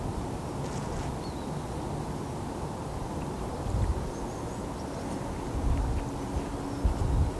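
Steady distant road-traffic hum, with a few low thumps of wind on the microphone about three and a half seconds in and near the end, and faint bird chirps.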